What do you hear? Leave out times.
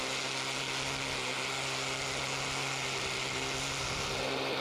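Husqvarna 325iLK battery string trimmer with .080 square line edging turf along concrete: a steady motor whine under the hiss of the line cutting the grass edge.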